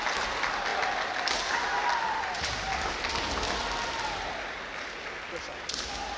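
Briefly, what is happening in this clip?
Busy kendo arena: a dense wash of crowd noise and distant shouting, broken by a few sharp knocks typical of shinai strikes or foot stamps on the wooden floor.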